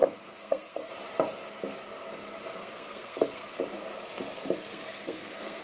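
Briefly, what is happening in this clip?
Chopped onions and coriander leaves sizzling steadily in oil in a stainless steel pot, while a spatula stirs them and knocks irregularly against the pot.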